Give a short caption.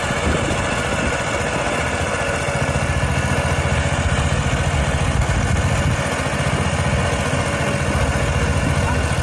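Small engine of a water pump running steadily at an even speed, pumping water out of the pond. A deeper rumble underneath swells and fades several times.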